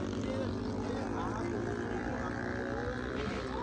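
An engine running steadily, a low even drone, with faint voices of people talking in the background.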